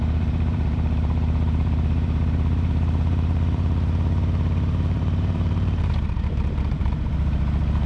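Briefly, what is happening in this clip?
Exhaust of a 2022 Harley-Davidson Low Rider S, a Milwaukee-Eight 117 V-twin, on the move.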